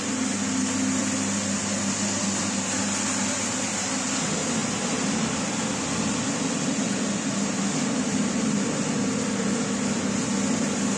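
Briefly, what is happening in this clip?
Rug-cleaning machine running steadily, a motor hum under a high hiss.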